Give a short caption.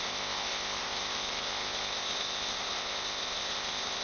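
16mm film projector running: a steady mechanical whir and hiss with a constant high whine, unchanging throughout.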